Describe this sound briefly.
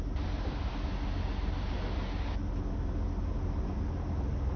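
Van's RV-10's piston engine and propeller running steadily at high power during the takeoff run, heard through the cockpit intercom as a constant low drone.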